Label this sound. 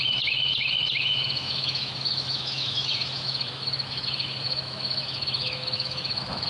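songbird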